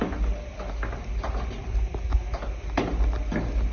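Footsteps on a hard stone floor: a few uneven knocks, over a steady low rumble from the phone being carried along with the walker.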